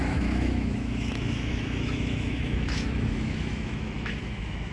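A vehicle engine running steadily at low speed, a low hum that eases off gradually, with a few faint ticks.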